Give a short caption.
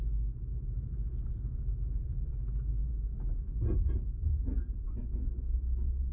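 Jeep Wrangler driving on an off-road trail: a steady low engine and drivetrain rumble.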